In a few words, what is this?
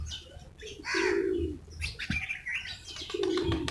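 sparrow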